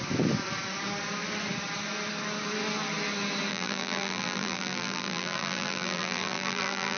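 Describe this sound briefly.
Electric quadcopter's brushless motors and propellers buzzing steadily in flight, the pitch drifting up and down with throttle.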